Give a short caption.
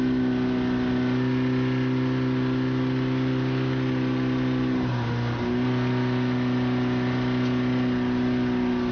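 Race car engines running hard at high revs. The pitch dips briefly a few times and comes back up.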